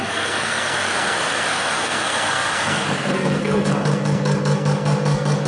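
Starmix IS AR-1425 EHP vacuum cleaner switched on: the motor starts abruptly and runs steadily with a rush of air. After about three seconds a rapid pulsing buzz sets in, about five pulses a second: the electromagnetic filter-shaker vibrating the filter.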